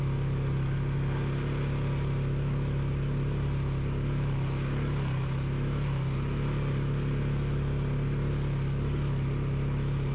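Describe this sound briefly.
Polaris 570 ATV's single-cylinder engine running at a steady pace while riding along a dirt trail, a loud even drone.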